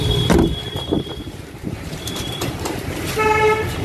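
A single heavy thump about half a second in, then a short vehicle horn toot near the end, over steady low traffic noise.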